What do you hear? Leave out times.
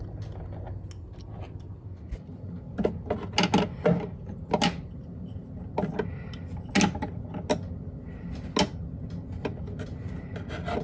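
Small objects being handled and set down on a hard tabletop.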